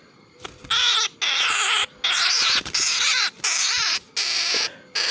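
A barbet caught in a snare giving a rapid series of about seven loud, harsh distress squawks, each a fraction of a second long, stopping just before the end.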